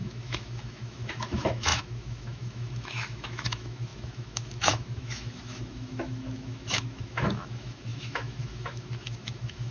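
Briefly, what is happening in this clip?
Slime being kneaded and stretched by hand, making soft scattered pops and clicks.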